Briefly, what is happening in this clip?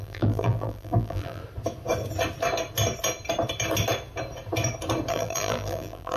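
A metal sink drain strainer being pressed and turned by hand in its drain hole, giving irregular small scrapes, clicks and knocks.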